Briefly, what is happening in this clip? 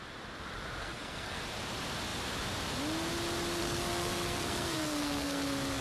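Onboard sound of a Skyhunter RC plane in flight: loud wind rush over the camera microphone.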